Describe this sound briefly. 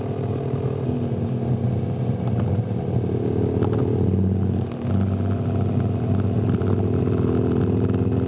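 Motorcycle engine running steadily at low revs, its pitch drifting up and down.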